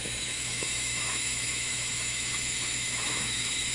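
Thin stream of tap water running into a bathroom sink, a steady hiss, with a few faint soft ticks of a cat lapping from the stream.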